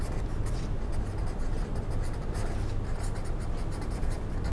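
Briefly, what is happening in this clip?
Pen writing on paper: faint, irregular scratching strokes as a line of text is written out by hand, over a faint steady low hum.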